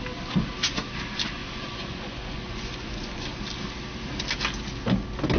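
Car door being opened from outside on a BMW E46 3 Series: a few light clicks, then a heavier clunk of the latch releasing about five and a half seconds in, over a faint steady hum.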